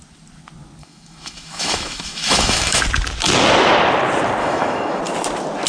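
A single shotgun shot at a Chinese bamboo partridge, about three and a half seconds in, with a long fading echo. A rush of noise builds just before it, and a short sharp click comes near the end.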